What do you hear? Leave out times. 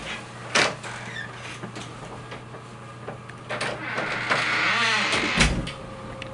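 Handling and door noises: a few clicks and a sharp knock.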